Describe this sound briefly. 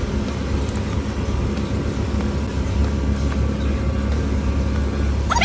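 Mercedes-Benz Actros truck's diesel engine running steadily at low revs, heard from inside the cab as the truck creeps slowly forward.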